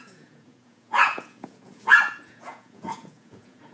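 Yorkshire terrier barking in short, high yaps at a balloon it is chasing: two sharp barks about a second apart, then a couple of fainter ones.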